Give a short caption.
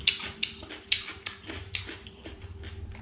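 Close-up mukbang eating sounds: chewing and crunching raw cucumber and chives.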